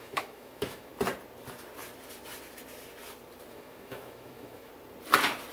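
Sheets of cardstock handled and slid on a cutting mat: a few light taps of paper early on, then a brief louder rustle and slide of card near the end.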